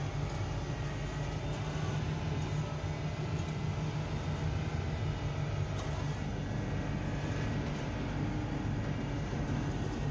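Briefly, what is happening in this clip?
Diesel engine of a Kershaw 32-8 railroad brush cutter running steadily, heard from inside its cab as a loud, even low drone.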